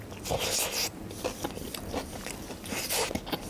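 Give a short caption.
A person biting into and chewing a fried chicken lollipop, a run of short crunching and chewing noises.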